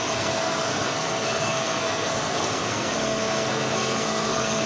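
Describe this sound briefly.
Cupola furnace's air-blast blower running steadily: a loud, even rush of air with a steady whine.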